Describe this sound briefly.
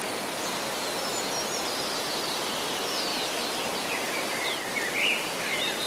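Outdoor ambience: a steady low hiss with many short, scattered bird chirps and calls.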